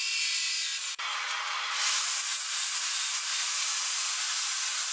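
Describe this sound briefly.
Belt grinder running, its abrasive belt rough-grinding a stabilized poplar (Raffir) knife handle with a continuous hissing sand.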